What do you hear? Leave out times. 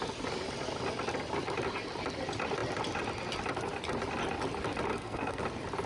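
A bicycle being ridden: steady rattling and fast clicking from the chain and frame over continuous tyre and road noise, with a few louder jolts.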